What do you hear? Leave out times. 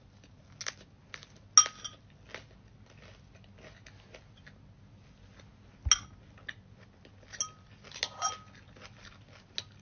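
Close chewing and crunching of food, with a metal spoon and fork clicking and clinking against a ceramic bowl at scattered moments.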